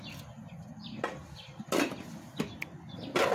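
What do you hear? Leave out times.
Hands swishing rice in a metal pot of water, with small birds chirping in the background throughout.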